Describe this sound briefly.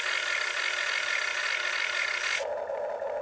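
Huina RC excavator's electric motors whining steadily as the arm and bucket dig into soil.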